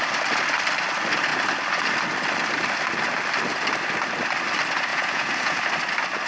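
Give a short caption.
Tractor engine running under load with a manure spreader working: a steady mechanical din full of fine crackling ticks.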